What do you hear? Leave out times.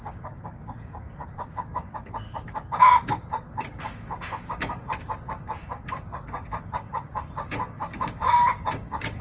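Backyard hens clucking.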